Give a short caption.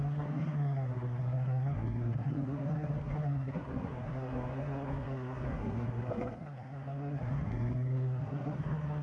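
Off-road Jeep engines running at low crawling speed as they drive through a rocky creek, over the sound of rushing and splashing water.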